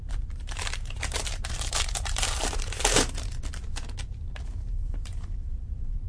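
Crinkly wrapper of a 2020 Topps Series 2 jumbo baseball card pack being torn open, crackling from about half a second in and loudest about three seconds in. A few light rustles follow as the cards are slid out.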